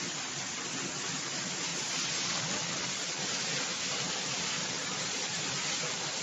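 Rainwater from a violent downpour gushing through a breached ceiling and splashing onto the floor below: a steady rushing of water.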